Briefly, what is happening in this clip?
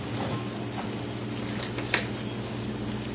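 A few short knocks and clatters of jars and kitchen items being picked up and set down at a counter and cupboard shelf, over a steady low hum.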